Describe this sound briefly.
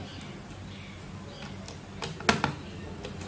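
A few short, sharp clicks and taps of a Phillips screwdriver and small screws on the laptop's metal heat-sink mounts as the last heat-sink screw comes out.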